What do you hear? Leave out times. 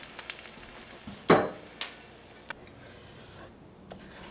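Beaten eggs sizzling as they go into a hot pan of sautéed peppers.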